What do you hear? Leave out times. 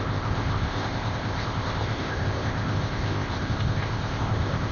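Steady, dense street traffic noise from many cars, a continuous wash of engines and tyres with no single event standing out.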